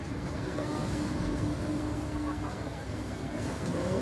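A large swinging pendulum ride running: a steady low rumble with a constant mechanical hum from its drive as the rotating gondola swings through.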